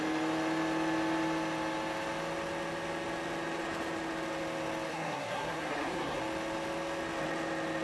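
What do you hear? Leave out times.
Motorcycle engine running under way, heard from on the bike over steady wind rush.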